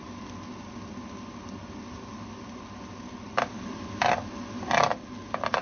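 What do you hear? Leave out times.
Diced onions sizzling in a nonstick grill pan, with sharp scrapes and taps of a utensil stirring them now and then.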